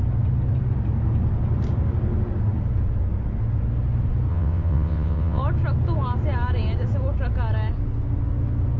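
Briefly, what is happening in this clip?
Semi-truck engine and road noise droning steadily inside the cab while driving, with a deep low hum.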